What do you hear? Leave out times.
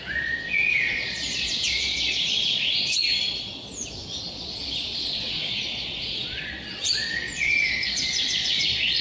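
Outdoor birdsong of several small birds chirping and trilling.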